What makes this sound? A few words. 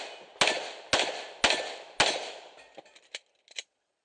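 pistol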